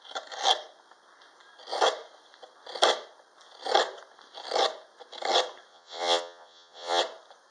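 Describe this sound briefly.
Stubai bent gouge taking small shavings out of the bowl of a wooden spoon blank, cutting across the grain. Short cuts come in quick succession.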